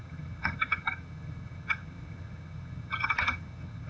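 Keystrokes on a computer keyboard: a few separate presses, then a quick run of presses about three and a half seconds in, as a number is deleted from a command with the backspace key.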